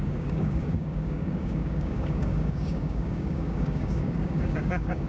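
Steady loud low rumble inside an airliner cabin as it rolls along the runway after landing: engine and wheel noise.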